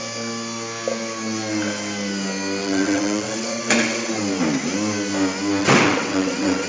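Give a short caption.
Electric polishing tool with a buffing pad running against a plastic headlight lens, its motor note wavering and dipping in pitch as the pad is pressed and worked across the lens.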